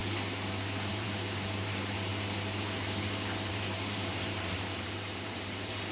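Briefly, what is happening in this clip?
Hoover Nextra front-loading washing machine mid-cycle, with water in the drum: a steady electrical hum under the rush of water.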